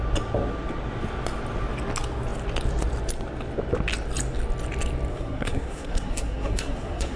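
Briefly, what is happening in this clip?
Close-miked biting and chewing of a crisp, crumbly pastry.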